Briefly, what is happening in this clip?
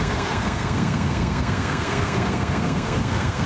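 A steady, unchanging engine drone with faint wind noise on the microphone.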